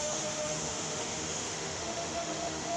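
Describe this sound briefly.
Corded electric pet grooming clipper running with a steady motor buzz as it shaves the fur under a small dog's neck and chest.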